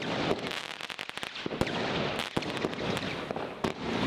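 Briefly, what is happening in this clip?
Two Weco Goldfinger 21-shot, 30 mm firework cakes firing together: a near-continuous run of launches and bursts, with the gold crackling stars crackling between the shots.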